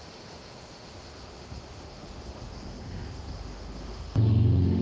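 Water of the Fontana dell'Acqua Paola falling steadily into its basin, a constant splashing rush with a faint high pulsing buzz over it. About four seconds in it is cut off by a loud, steady low hum.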